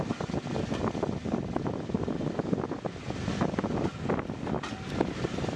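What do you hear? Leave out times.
Railway coach running along the track: steady wheel-on-rail running noise with an irregular clatter of knocks and rattles.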